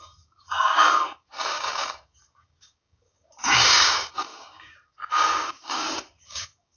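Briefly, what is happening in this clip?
A man breathing hard through push-ups about 145 reps into a set of 200.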